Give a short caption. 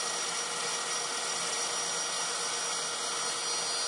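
CNC router spindle running with a small end mill cutting 6061-T6 aluminium plate: a steady high whine over the even hiss of the cut.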